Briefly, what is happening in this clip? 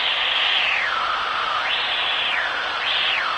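Light-aircraft cabin noise heard through the intercom feed.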